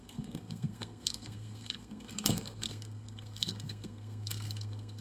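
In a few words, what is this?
electrical outlet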